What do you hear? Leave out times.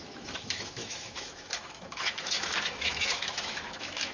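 Irregular light clicks and rustling of cinema film and metal roller parts being handled by hand while film is threaded through a projector's platter feed.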